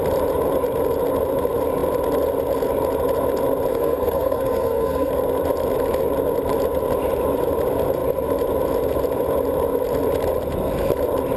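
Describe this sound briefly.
Steady, muffled rush of wind and road noise on a handlebar-mounted GoPro Hero as a road bike rolls at speed along the bridge path.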